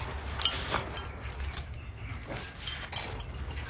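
Light clinks and knocks of objects being handled, the sharpest about half a second in, over a low steady rumble.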